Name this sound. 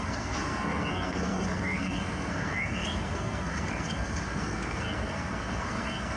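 bird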